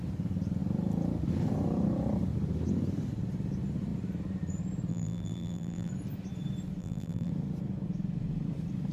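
Car driving along a rough, potholed village road: steady engine and road rumble, which swells louder for a moment about one and a half seconds in.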